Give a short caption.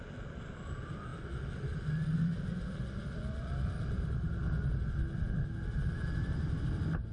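Helicopter turbine engine running up on the ground.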